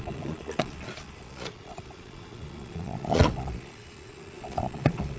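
Irregular clicks and knocks of a metal socket and wrench being handled and fitted, the loudest about three and a half seconds in.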